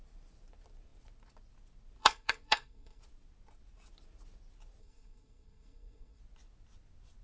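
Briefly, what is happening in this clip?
Soft scratching of a paintbrush sweeping excess embossing powder off cardstock.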